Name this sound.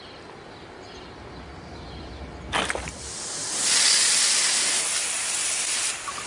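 ambient noise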